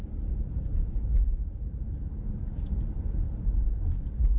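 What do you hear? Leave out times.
Car driving along a city street: a steady low rumble of engine and road noise.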